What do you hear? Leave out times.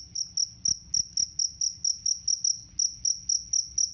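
Male two-spotted field cricket (jangkrik kalung) singing, rubbing its raised forewings together.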